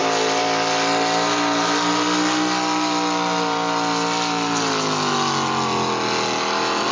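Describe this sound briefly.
Econo Rod pulling tractor's engine running hard at high revs under load while dragging a weight-transfer sled down a dirt pull track.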